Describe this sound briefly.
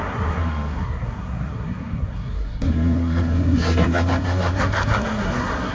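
Car engines driving and accelerating past with rising revs.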